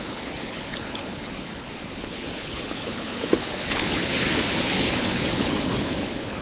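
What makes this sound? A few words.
surf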